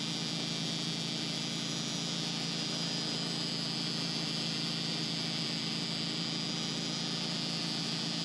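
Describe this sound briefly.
Wood-Mizer portable bandsaw mill's engine running steadily while the band blade saws through a pine log.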